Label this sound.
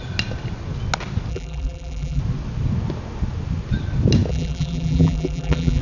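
wind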